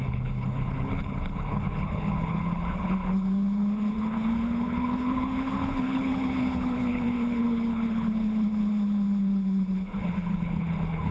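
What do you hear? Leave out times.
Motorcycle engine running steadily under way, with wind rushing over the microphone.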